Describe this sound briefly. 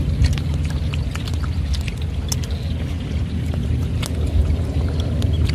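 Wind rumbling on the microphone, with scattered light clicks and crackles as a plastic bag and leafy branches are handled.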